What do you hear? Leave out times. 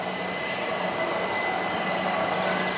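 Class 31 diesel locomotive's English Electric 12SVT engine running steadily as the train approaches, still some way off.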